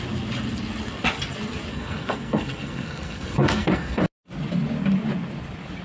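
Chopped onion and tomato sizzling in oil in a nonstick wok while a spatula stirs and knocks against the pan, with a quick run of louder knocks about three and a half seconds in. The sound cuts out for a moment just after.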